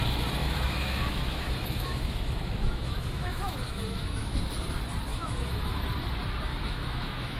Ln., Yumin St., North Dist., Tainan City - Outdoor market
Outdoor market, Traffic sound, Sellers selling sound
North District, Tainan City, Taiwan, 18 February 2017